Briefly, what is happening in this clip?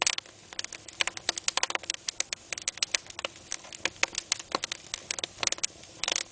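Wood fire burning in a fireplace, crackling and popping with a dense, irregular run of sharp snaps.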